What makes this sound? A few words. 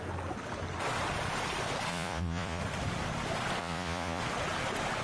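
sea waves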